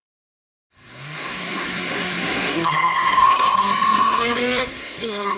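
A car engine revving up, its pitch climbing in steps, then tires squealing in a wavering high tone for a couple of seconds, with a short squeal again near the end.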